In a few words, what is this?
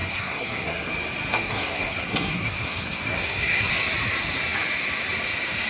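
crane engine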